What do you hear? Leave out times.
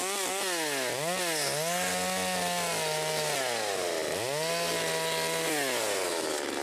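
Two-stroke chainsaw running at a steady low speed.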